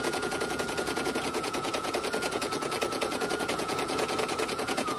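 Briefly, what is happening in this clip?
Brother PE800 embroidery machine stitching a design.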